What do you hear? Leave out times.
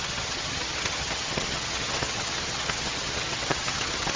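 Steady hiss and low hum of an old film soundtrack, with scattered faint crackles.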